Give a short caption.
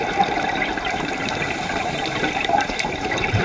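Scuba diver breathing through a regulator, heard underwater.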